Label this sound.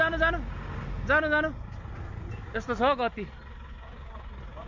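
shouting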